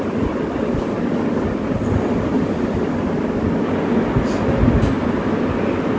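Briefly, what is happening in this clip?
A steady mechanical drone with a faint constant hum in it, unchanging throughout, with a few faint light clicks.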